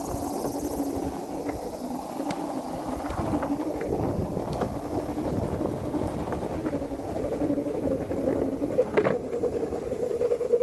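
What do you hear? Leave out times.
Skateboard wheels rolling on a concrete road: a steady rumble with a humming tone that slowly drops in pitch.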